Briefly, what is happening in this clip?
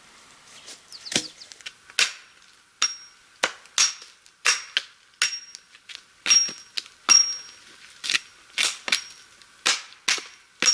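Hatchet chopping pine poles and branches.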